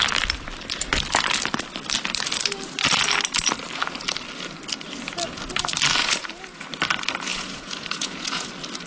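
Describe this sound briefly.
Loose stones clicking and clattering against each other as several people pick through stony ground by hand, in irregular bursts of small knocks and scrapes.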